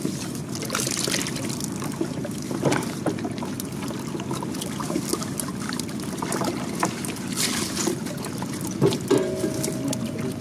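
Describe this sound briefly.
Water splashing and dripping around a small boat, with scattered knocks over a steady low rumble.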